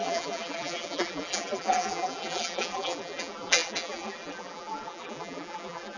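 Cold water poured from a plastic pitcher into a French press over coffee grounds, a steady splashing trickle as the press fills for cold-brew coffee. A few sharp clicks cut through it, the loudest about three and a half seconds in.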